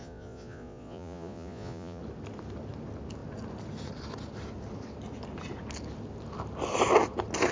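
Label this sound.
eating noodles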